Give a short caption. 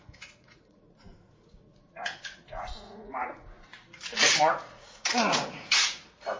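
Thin plastic bag crinkling in short, sharp bursts as it is handled, with a faint steady hum underneath.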